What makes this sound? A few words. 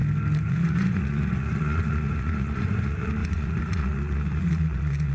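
snowmobile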